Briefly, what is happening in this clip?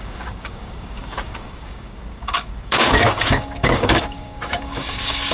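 Dishes knocking and clinking in a stainless steel sink.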